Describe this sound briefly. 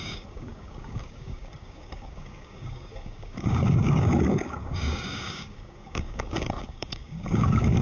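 Scuba diver breathing through a regulator underwater.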